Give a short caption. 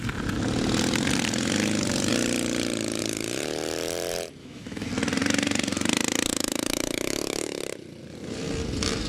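Pre-1965 scrambles motorcycles racing on a grass track, several engines at once revving up and easing off as the riders accelerate and brake through the corners. The sound cuts off and restarts abruptly a few times.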